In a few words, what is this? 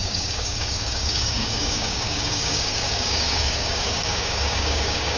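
deep frying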